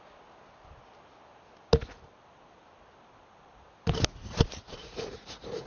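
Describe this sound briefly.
Handling noise of an action camera being picked up and moved.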